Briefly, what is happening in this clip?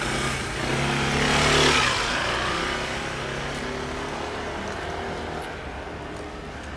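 Motor scooter passing close by.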